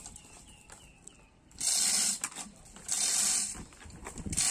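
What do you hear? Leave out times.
Manual chain hoist being worked hand over hand to haul a boat ashore: its chain rattles and its ratchet clicks in four short bursts.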